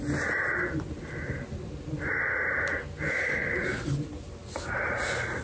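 A person's faint breathing through the open mouth: about six breaths in and out, each lasting under a second.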